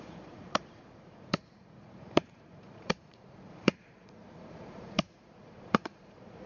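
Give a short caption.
A blade chopping into a rotten tree stump.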